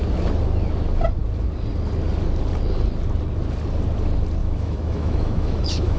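Wind buffeting the microphone over the low, steady rumble of a boat's idling engine, with water lapping. A brief faint chirp comes about a second in, and a short high squeak comes near the end.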